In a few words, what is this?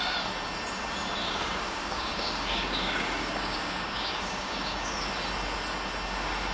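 birds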